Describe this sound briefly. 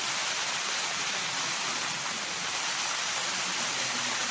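Steady rain falling and pattering on a plastic tarp shelter: an even, unbroken hiss.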